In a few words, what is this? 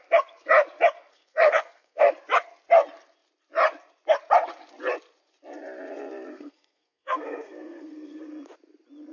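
dog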